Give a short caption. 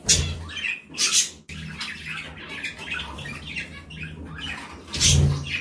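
Caged pet birds chirping and squawking, with four sudden knocks and rattles from a hand working at the wire cage and feeder.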